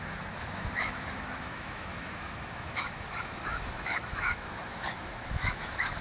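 Rat terriers play-fighting, one giving a string of short, high-pitched yips and whimpers, several in quick succession around the middle.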